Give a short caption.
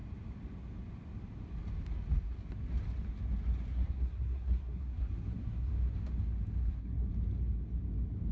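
Boeing 717-200 cabin noise on final approach: a steady rumble of airflow and engines.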